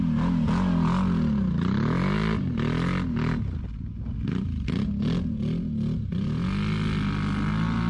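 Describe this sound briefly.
ATV engine running at low revs.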